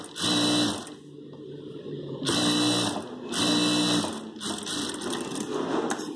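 Industrial sewing machine stitching a quarter-inch seam through cotton blouse fabric, running in four short bursts of under a second each, with a lower steady hum between the runs.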